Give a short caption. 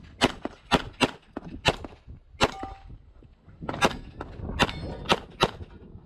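Pistol shots fired fast in quick pairs and strings.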